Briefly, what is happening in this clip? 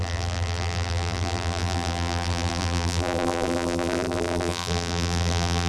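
Union Pacific diesel freight locomotives approaching, their low engine rumble growing steadily louder.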